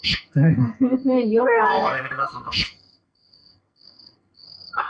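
A run of about five short, faint, high-pitched chirps, evenly spaced over a second and a half, follows a stretch of film dialogue. A buzzy tone with a fast pulse starts near the end.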